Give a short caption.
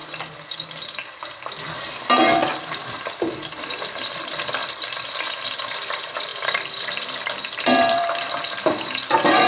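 Sliced onions frying in hot fat in a stainless steel pot.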